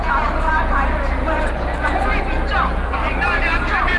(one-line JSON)
{"title": "Zhongxiao W. Rd., Taipei City - Road corner", "date": "2014-04-27 16:08:00", "description": "Protest actions are expected to be paralyzed major traffic roads, Opposition to nuclear power, Protest\nSony PCM D50+ Soundman OKM II", "latitude": "25.05", "longitude": "121.52", "altitude": "14", "timezone": "Asia/Taipei"}